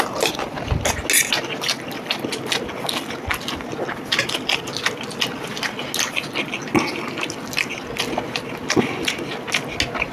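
Two people eating spicy veg chow mein: irregular small clicks and smacks of chewing, with a fork now and then on a plate.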